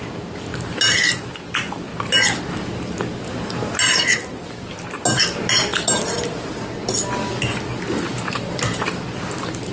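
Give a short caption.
Metal knife and fork clinking and scraping against a dinner plate in scattered sharp clinks, with chewing in between.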